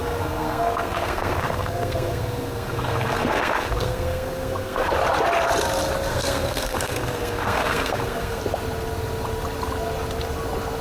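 Water splashing and sloshing in short bursts, three main ones a couple of seconds apart, over a steady, slightly wavering hum and a low rumble.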